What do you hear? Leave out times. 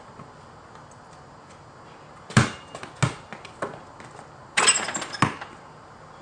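Basketball bouncing on a wet driveway: a run of bounces coming quicker and quicker until the ball settles.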